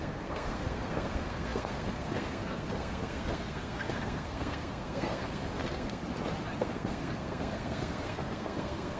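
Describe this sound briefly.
Street ambience heard while walking, with scattered light knocks.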